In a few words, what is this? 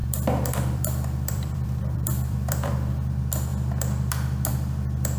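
computer mouse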